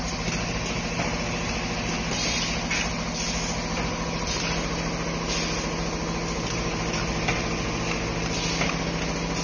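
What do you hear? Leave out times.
Automatic dignity sheet (medical underpad) machine running: a steady hum of its motors with a high hiss.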